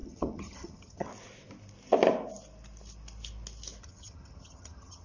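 Oiled hands kneading soft dough in a bowl: a few soft thumps and squelches as the dough is pressed and folded against the bowl, the loudest about two seconds in, then quieter sticky handling.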